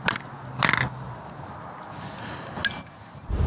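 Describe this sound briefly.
Sharp clicks and taps of hands working the turret cap and the adjustment turret of a UTG rifle scope on an air rifle.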